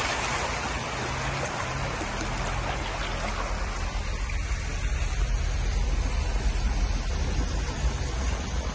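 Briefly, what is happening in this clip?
Car driving through floodwater, heard from inside the cabin: a steady low engine hum under the hiss and slosh of water churned up by the tyres.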